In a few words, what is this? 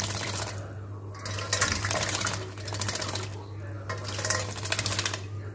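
bathing bird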